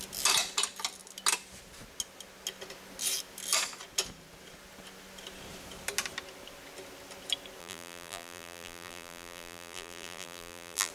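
A socket wrench working a 10 mm bolt loose, with clicking and metal clinks in a few short bursts over a steady low hum.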